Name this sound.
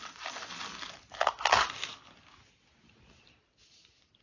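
cat food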